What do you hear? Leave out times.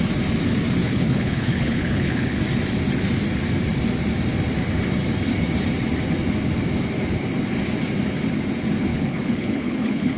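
A diesel freight train approaching and passing.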